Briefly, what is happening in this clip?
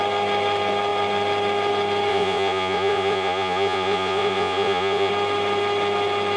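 Angle grinder with a thin cut-off disc cutting through a block of aluminium, its pitch wavering under load.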